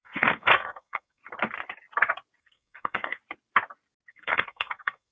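A picture book being handled and its pages turned: a run of short paper rustles and clicks in about five clusters with brief gaps between them.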